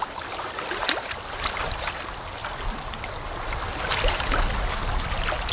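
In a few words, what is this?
aquarium water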